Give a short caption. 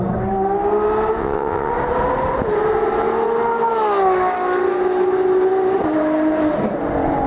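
Ferrari FXX K V12 engines at full throttle.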